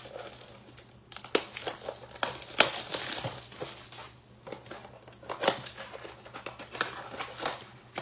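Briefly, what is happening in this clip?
Plastic shrink wrap crinkling and tearing as it is peeled off a cardboard baseball-card blaster box, in many short, sharp crackles and snaps.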